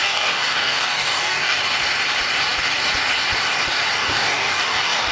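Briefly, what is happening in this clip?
Electric sliding miter saw running while it cuts small softwood blocks: a steady, even noise.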